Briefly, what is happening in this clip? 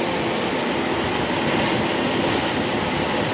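Steady rush of wind and rain at an open truck-cab window, over a semi truck's engine idling.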